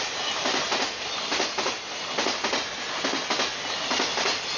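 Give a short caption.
Freight train of container wagons passing at speed over jointed rail.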